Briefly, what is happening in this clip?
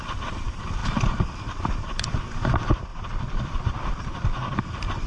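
Mountain bike rolling down a dirt singletrack: tyres rumbling over the ground, with frequent short clicks and rattles from the bike, and wind noise on the microphone.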